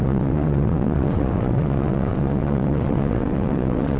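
Falcon 9 rocket's nine first-stage Merlin engines climbing shortly after liftoff, heard from the ground as a steady low rumble.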